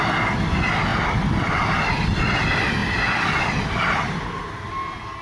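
Indian Railways Intercity Express coaches passing close at speed: a steady rumble of wheels on rail with a rhythmic clatter, fading near the end as the last coaches go by.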